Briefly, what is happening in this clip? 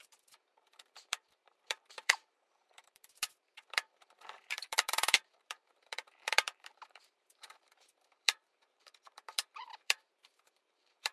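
Hand tools scraping and clinking against the lathe's metal parts while paint is stripped, played back sped up. The sound is a rapid, irregular run of sharp clicks and short scrapes, with a few quieter pauses.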